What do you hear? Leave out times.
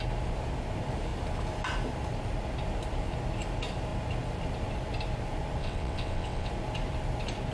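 Head bolts being threaded by hand into an engine block with the cylinder head held down.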